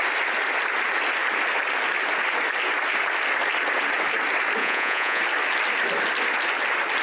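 An audience applauding steadily, a dense patter of many hands clapping that begins to die away at the very end.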